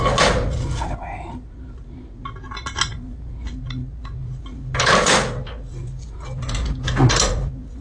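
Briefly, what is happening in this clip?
Metal bracket plates and bolts clinking and clanking against a metal cargo-rack frame as they are fitted by hand.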